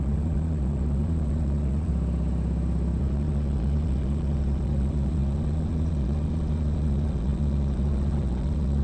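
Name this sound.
hum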